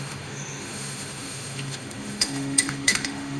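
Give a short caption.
Fish sauce poured from a small ceramic bowl over minced pork and shrimp in a stainless-steel mixing bowl.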